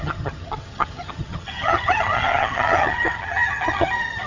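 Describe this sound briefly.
Several gamecocks crowing, their crows overlapping, with clucking in between.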